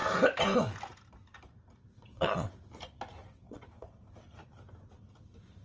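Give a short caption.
A person coughing.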